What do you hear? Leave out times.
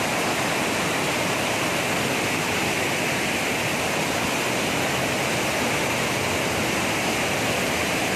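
Waterfall and the rapids below it rushing steadily over rocks, a loud, even wash of water noise that does not change.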